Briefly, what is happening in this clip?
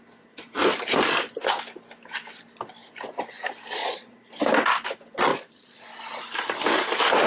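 Cardboard boxes and packaging being handled and shifted, with irregular scrapes and rustles and clinks of the bike carrier's metal parts.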